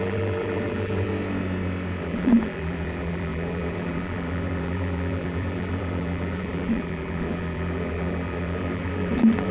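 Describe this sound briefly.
Steady low engine hum from a vehicle cruising on the road.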